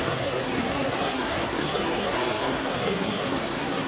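Steady rushing background noise of a busy airport terminal, even throughout with no distinct voices or knocks standing out.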